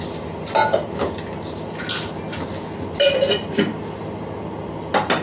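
Clinks and knocks of a bowl and kitchen utensils being handled while paneer cubes are mixed with oil, salt and chilli powder for a marinade: a few short, sharp strikes about a second apart.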